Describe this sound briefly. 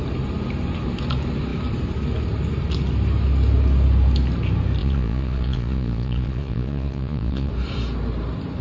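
Eating sounds of a hand squishing and picking up chicken kottu on a plate, with chewing and small wet clicks.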